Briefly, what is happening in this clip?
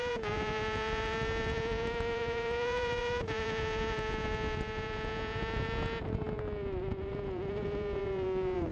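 Middleweight racing motorcycle engine at high revs, heard from on the bike.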